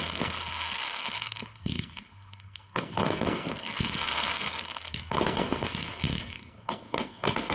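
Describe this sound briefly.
Aerial fireworks bursting: quick clusters of sharp bangs one after another.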